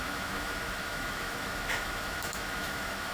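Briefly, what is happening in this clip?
Computer mouse clicking.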